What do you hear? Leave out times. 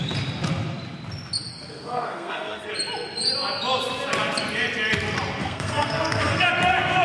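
Basketball being dribbled and bouncing on a hardwood gym floor during live play, with players' shouts and short high sneaker squeaks, all echoing in a large gym.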